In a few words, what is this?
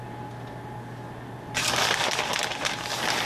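food handling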